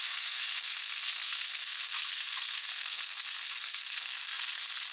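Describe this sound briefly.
Corn fritters frying in shallow oil in a cast-iron skillet: a steady, hissing sizzle with faint crackles.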